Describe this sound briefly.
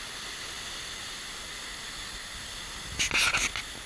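Steady wash of sea surf breaking on rocks.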